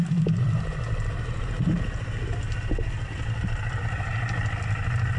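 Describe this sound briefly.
A boat's engine and propeller heard underwater: a steady low hum that grows steadily louder as the boat comes closer.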